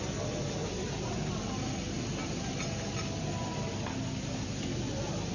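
Food sizzling on a teppanyaki steel griddle, with a few sharp clicks of a metal spatula against the plate about three to four seconds in.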